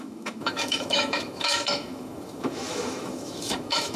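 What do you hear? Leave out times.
Pressure washer spraying water across freshly milled poplar slabs: a steady hiss that starts and stops abruptly.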